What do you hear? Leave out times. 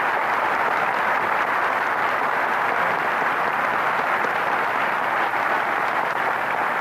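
An audience applauding steadily, welcoming a lecturer to the podium after his introduction.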